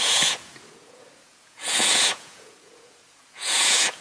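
Short breathy hisses of air drawn through a Wotofo Troll dripping atomizer as the vape is puffed: three hisses about two seconds apart, the first already under way and the last running past the end.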